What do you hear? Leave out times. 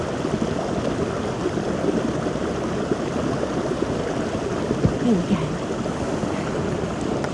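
River water running over boulders, a steady, even rush of water.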